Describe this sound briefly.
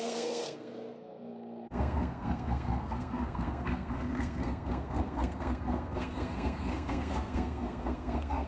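Several car engines revving and accelerating, heard as a string of short clips with abrupt cuts, the engine pitch rising and falling in each.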